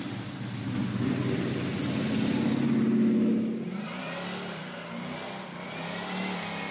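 A muscle car's engine revving and accelerating past, growing louder to a peak about three seconds in. The sound then changes abruptly to another car's engine running more steadily and quieter.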